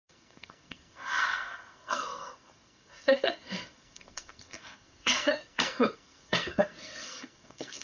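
A woman coughing and breathing hard after gulping a fiery ginger-and-cayenne shot: a hissing exhale, then a run of short sharp coughs from about three and a half seconds in, the burn catching her throat.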